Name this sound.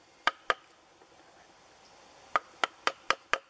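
chisel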